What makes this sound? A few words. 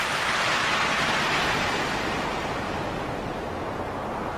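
cymbal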